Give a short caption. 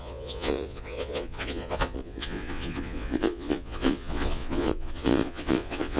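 Hard ice being bitten and chewed close to a small clip-on microphone: loud, continuous crunching made of many sharp crackles in quick succession.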